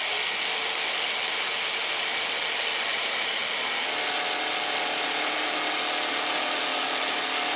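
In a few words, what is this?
jigsaw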